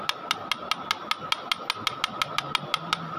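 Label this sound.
hammer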